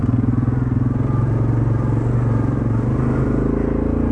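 Yamaha ATV's single-cylinder four-stroke engine running steadily on a slick, muddy trail, its note changing about three seconds in.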